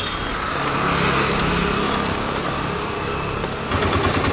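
Road traffic: passing vehicles with a steady engine hum and road noise. About three and a half seconds in it changes abruptly to a louder, closer engine with a rapid throbbing beat.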